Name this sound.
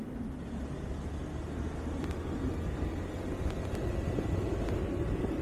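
motorcycle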